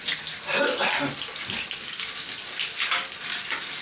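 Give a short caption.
Water running from a bathtub faucet with a steady hiss, with splashing and irregular knocks and bumps as a young raccoon scrambles about in the wet tub and a plastic basin.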